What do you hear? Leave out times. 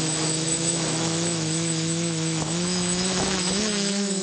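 DJI F450 quadcopter's electric motors and propellers heard from on board.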